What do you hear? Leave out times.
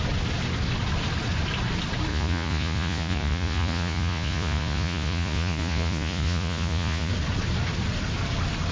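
Water from an artificial rock waterfall falling and splashing, a steady rain-like hiss over a low steady rumble.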